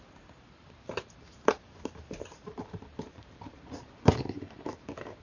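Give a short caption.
A cardboard action-figure box being opened by hand: scattered sharp clicks and knocks of the box and its tuck flap.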